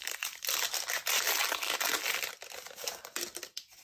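Plastic wrapper of a Panini Elite basketball card pack being torn open and crinkled in the hands. It is followed by softer, sparser rustles and clicks as the cards are taken out and handled, dying away near the end.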